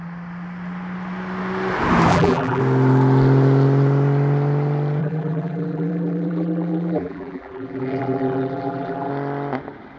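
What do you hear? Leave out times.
Porsche 718 GT4's 4.0-litre flat-six through a Soul Performance race exhaust, pulling up through the gears in normal driving with upshifts around 3.5k rpm, each gear a rising tone.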